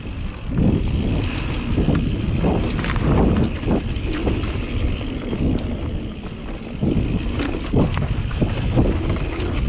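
Mountain bike riding down a dirt singletrack: tyre noise on the dirt, with repeated short knocks and rattles from the bike over bumps and a low wind rumble on the microphone.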